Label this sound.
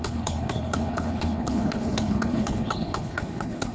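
hatchet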